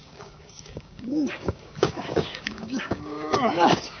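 Wordless human vocal sounds: a short drawn-out cry about a second in, then a longer, louder one from about two and a half seconds in, with a few sharp clicks or claps between them.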